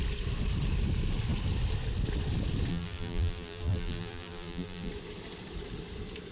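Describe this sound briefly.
Wind buffeting the microphone.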